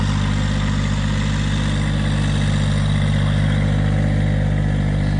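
Massey Ferguson compact tractor's engine running steadily at an even speed as the tractor drives with its front loader.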